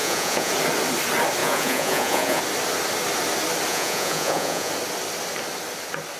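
Steady, loud hiss of compressed air from a blow gun, blasting dust off the wooden cabinet panels. It dies away over the last second or so.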